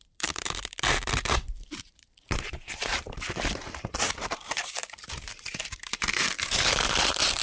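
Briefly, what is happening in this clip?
Velcro hook-and-loop straps being peeled apart close to the microphone.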